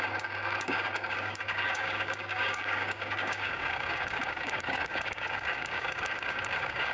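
Milling machine driving a Eureka form-relieving tool, clicking about four or five times a second as the cutter indexes round and the button tool form-relieves each tooth of a small module 0.6 gear cutter.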